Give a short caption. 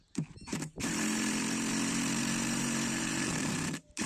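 DeWalt cordless impact driver hammering a coarse-thread screw into very hard wood with no pilot hole. A few short bursts.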